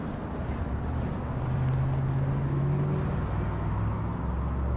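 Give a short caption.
Street traffic: car engines running and vehicles passing.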